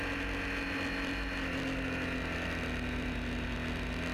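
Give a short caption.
Triumph Street Triple R 675's inline three-cylinder engine running hard on track through Arrows exhausts with the baffles removed, heard from on board over wind noise. The engine pitch rises and falls slowly through the corners.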